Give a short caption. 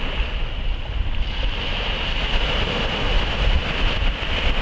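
Small waves breaking and washing up a sandy beach.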